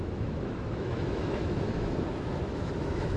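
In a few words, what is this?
wind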